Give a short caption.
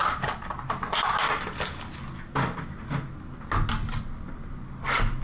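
Hands handling hockey card boxes and packaging on a shop counter: an irregular run of clicks, taps and crinkly rustles.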